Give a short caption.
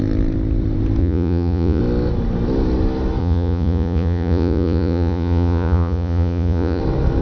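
Motorcycle engine running on the road.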